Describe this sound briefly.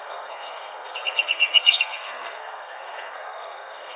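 Several songbirds singing and calling over one another, with many short chirps and repeated rapid trills, over the steady rush of a creek.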